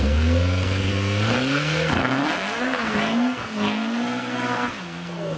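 Seven-style hillclimb sports car launching from the start line and accelerating hard up the hill. The engine's pitch rises, drops briefly at each gear change about two and three and a half seconds in, and steps down again near the end as the car pulls away.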